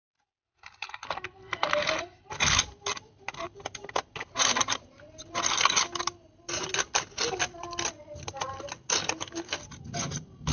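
Wooden chopsticks clicking and scraping against bread rolls and the basket as the rolls are turned over in an air fryer lined with crinkling parchment paper. It starts about a second in, as a fast, irregular run of sharp clicks and crackles.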